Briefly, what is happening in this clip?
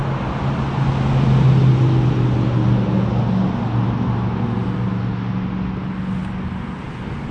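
A low engine drone passing by.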